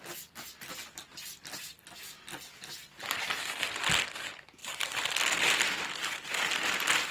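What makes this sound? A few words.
plastic bag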